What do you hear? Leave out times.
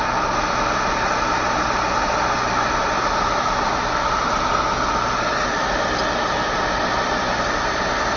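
Hot-air rework station blowing a steady airy hiss, unchanging throughout, while heating the solder joints of an HDMI port to desolder it from the board. A faint low hum sits underneath.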